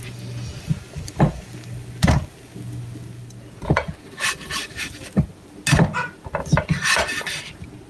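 Silicone spatula scraping along a nonstick frying pan and knocking against it while sliding under a cooked pancake to lift it out. The scrapes and knocks come in a cluster in the second half, after a low steady hum and two sharp knocks earlier on.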